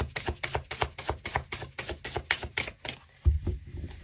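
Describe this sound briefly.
A tarot deck shuffled by hand.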